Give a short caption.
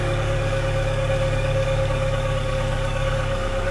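VW Golf Mk3 engine idling just after starting up, with a steady whine from the belt drive: belt noise later traced to a missing bolt on the alternator bracket.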